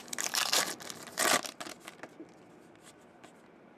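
Trading-card pack wrapper crinkling and cards rustling as a hockey card pack is opened and its cards are handled. A quick run of crackly rustles in the first two seconds, then only faint handling ticks.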